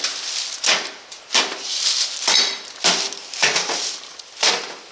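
Wooden board knocking against a sheet-metal mailbox as it is worked into place: about seven sharp, irregular clanks with a brief metallic ring.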